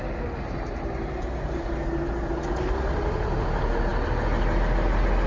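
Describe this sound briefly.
Cummins 400 inline-six diesel in a 1978 Autocar dump truck running under the load of its hydraulic hoist pump as the dump box is raised.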